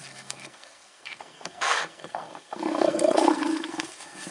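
Injured leopard snarling defensively at hyenas: a short sharp hiss about two seconds in, then a harsh growl lasting about a second.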